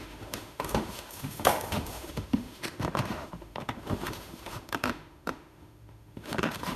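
Scissors cutting at a cardboard toy box, with the packaging crinkling and tapping as it is handled, in irregular snips and rustles with a short pause near the end.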